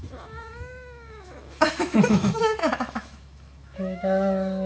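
Kitten meowing and crying several times: a faint mew that rises and falls in pitch just under a second in, a louder, rougher cry around two seconds in, and a steadier held cry near the end.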